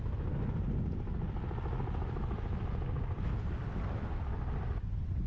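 Strong wind buffeting the camera microphone, a steady low rumble, with a higher hiss of water on the reef that cuts off about four and a half seconds in.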